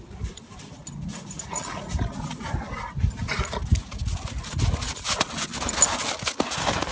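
Two dogs playing in snow: paws scuffling and crunching through the snow in an irregular patter that grows busier after about a second.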